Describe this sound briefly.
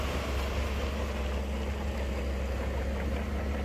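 Heavy diesel earthmoving machinery working loose rock: a continuous rumble and clatter of rock with engines running under load.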